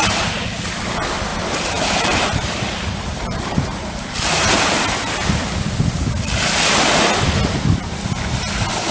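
Sea waves washing onto the shore, surging and falling back every couple of seconds, with wind buffeting the microphone as a steady low rumble.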